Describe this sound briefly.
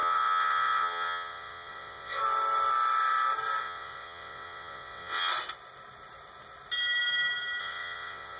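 Digitrax SDXH166D sound decoder playing its GP38 / EMD 645 diesel prime-mover sound through a small locomotive speaker.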